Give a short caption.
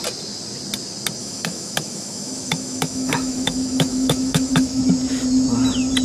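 Crickets chirring steadily.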